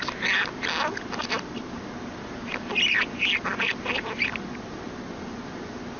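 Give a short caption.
Talking budgerigar's chatter played backwards: rapid squeaky chirps and warbles in two runs.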